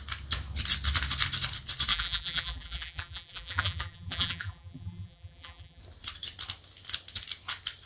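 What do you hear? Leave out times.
A half-diamond lock pick raking and probing the pin tumblers of a Burg Wachter Sapphire 121 CS 50 laminated steel padlock while the lock is being picked.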